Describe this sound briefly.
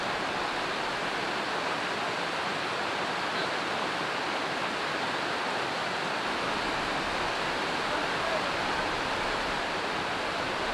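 Steady rush of flowing water, an even hiss with no breaks.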